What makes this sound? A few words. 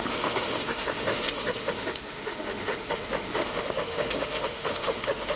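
puppy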